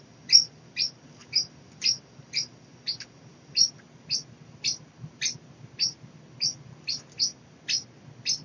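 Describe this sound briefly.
Baby parrot chick peeping.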